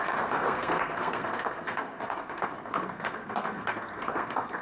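Audience applauding, with many separate hand claps in an irregular patter.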